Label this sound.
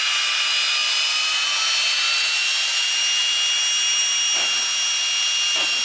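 jet engine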